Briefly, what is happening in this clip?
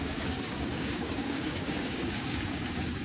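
Floodwater rushing down a street in a continuous loud torrent, a steady noise with no breaks.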